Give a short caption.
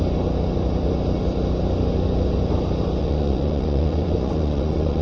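A steady low mechanical rumble and hum that holds level throughout, with no sudden events.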